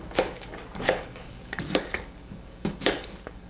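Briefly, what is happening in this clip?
Chef's knife cutting a raw potato into cubes on a plastic cutting mat: a run of irregular knocks as the blade goes through and strikes the board, some in quick pairs.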